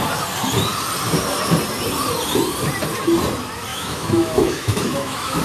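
Several 1/10-scale electric stadium trucks racing on a carpet track: their 21.5-turn brushless motors whine up and down in pitch as they accelerate and brake, over a hiss of tyres, with frequent short knocks from the trucks landing and bumping.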